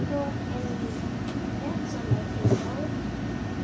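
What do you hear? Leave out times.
Handling noise: a steady low rumble.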